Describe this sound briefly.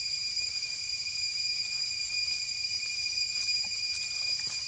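Steady, high-pitched insect drone holding one unwavering pitch, over a low rumble, with a few faint clicks.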